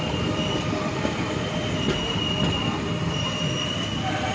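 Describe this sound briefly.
Passenger train running on the rails.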